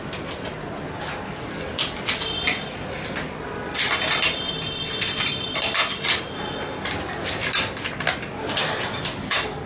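Plastic clothes hangers with metal hooks and clips clicking and clattering against each other and against the metal rail of a clothing stand as they are hung up one by one, with a brief metallic ring about four seconds in.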